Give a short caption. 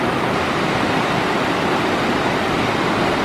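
Fast mountain stream rushing over rocks: a steady, unbroken rush of white water.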